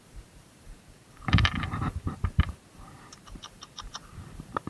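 Handling noise from a spinning rod and reel held close to the microphone: a cluster of knocks and clicks about one and a half seconds in, then a quick run of light ticks, about four a second, and a single click near the end.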